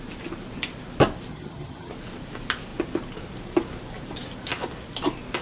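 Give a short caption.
Table eating sounds: a fork clicking and scraping against a bowl, with small chewing and mouth noises.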